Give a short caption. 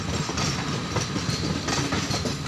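Garib Rath AC sleeper coaches rolling past at close range, their wheels clattering over the rail joints in a steady clickety-clack.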